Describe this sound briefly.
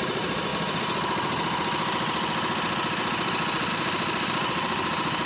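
A bumper boat's small gasoline engine running steadily and loudly, heard up close from aboard the boat.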